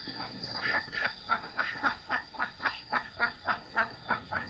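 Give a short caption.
Domestic ducks calling in their pen, with a steady high-pitched insect drone underneath.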